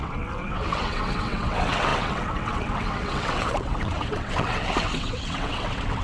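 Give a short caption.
Choppy water slapping and splashing against a moving kayak's hull, with wind buffeting the microphone.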